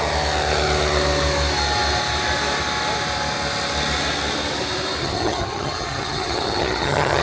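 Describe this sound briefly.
Align T-Rex 600E electric RC helicopter in flight: the steady high whine of its motor and gears over the whoosh of the rotor blades.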